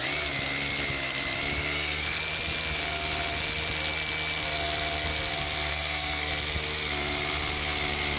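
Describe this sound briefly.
Worx cordless mini rotary hammer drilling a 6 mm hole into concrete, running steadily under load with a high motor whine.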